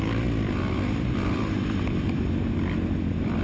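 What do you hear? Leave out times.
Race quad (ATV) engine running hard at speed on a dirt track, revving up and down as the throttle opens and closes, with rattles from the chassis over bumps.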